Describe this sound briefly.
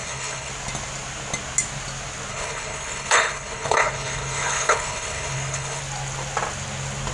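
A plate and a plastic ladle knocking against a stainless steel soup pot as oyster mushrooms are added and stirred in: a few sharp knocks.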